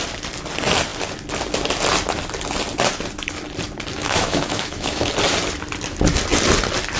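Clear plastic bag around a folded T-shirt crinkling and rustling as it is opened and the shirt is slid out, with irregular crackles throughout.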